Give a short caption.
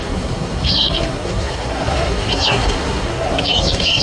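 European goldfinch calling.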